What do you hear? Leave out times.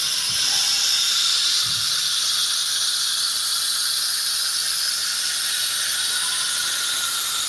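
Linear-ATC CNC router.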